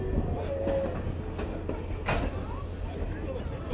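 Railroad passenger train rolling along the track: a steady low rumble with clanks, one as it begins and another about two seconds in, and a short squeal about a second in.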